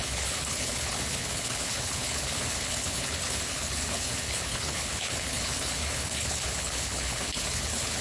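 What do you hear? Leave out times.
Steady rain falling, a continuous hiss with scattered sharp drop ticks.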